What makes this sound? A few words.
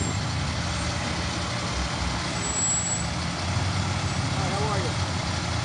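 fire truck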